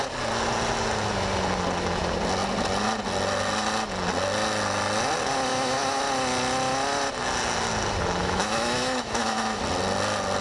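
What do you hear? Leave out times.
Limited super buggy's engine racing, its pitch rising and falling with the throttle, heard from trackside.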